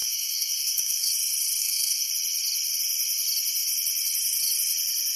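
A chorus of crickets chirping: several high-pitched, fast-pulsing trills overlapping in a steady drone.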